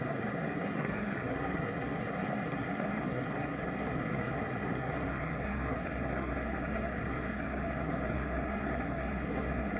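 Kompas VF45GS CNC milling machine side-milling a steel plate with an end mill: a steady, loud mechanical drone from the spindle drive under cutting load. The low tones shift briefly near the end.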